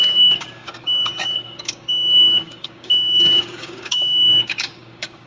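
Automatic railway ticket machine beeping five times, about once a second, each a steady high tone about half a second long: the reminder to take the change and card waiting in the trays. Sharp clicks between the beeps come from the machine and the notes being taken from the tray.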